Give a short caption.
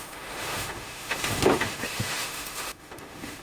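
Handling noise from someone settling onto a sleeper-train bunk: fabric and bedding rustling and shuffling.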